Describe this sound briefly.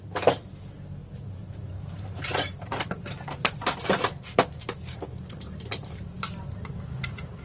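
Metal clinks and knocks as a Toyota Avanza steering rack bar is handled and slid into its rack housing.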